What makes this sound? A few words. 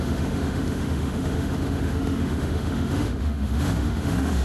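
truck engine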